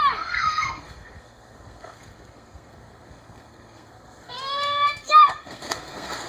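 A child shouts, and after a quiet stretch another high shout comes just before a splash, about five seconds in, as a child with an inflatable ring jumps into an inflatable above-ground pool. Water sloshes and churns for the rest of the time.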